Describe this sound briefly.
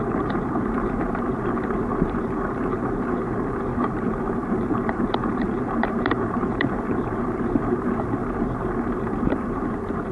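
Steady road and wind noise from a bicycle rolling along asphalt, with a handful of sharp clicks scattered through it.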